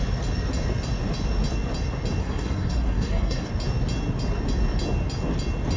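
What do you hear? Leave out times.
Diesel locomotive's multi-chime air horn.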